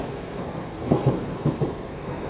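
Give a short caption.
Passenger coaches of a locomotive-hauled intercity train passing at speed through a station.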